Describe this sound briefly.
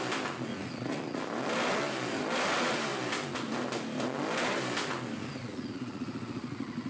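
Honda VTR1000 Firestorm's 90-degree V-twin engine running loud and being revved in repeated short blips.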